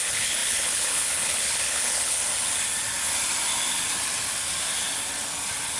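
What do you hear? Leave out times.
Battery-powered wooden kinetic sculpture running, its small electric motors and moving parts giving a steady hissing whir.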